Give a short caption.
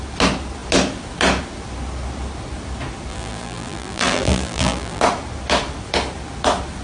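A cat's paw slapping against a person's open palm: short sharp pats, three in quick succession.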